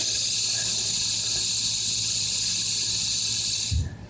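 LED fidget spinner spinning on its bearing: a steady high whir that cuts off with a short thump about four seconds in, as the spinner is caught by hand.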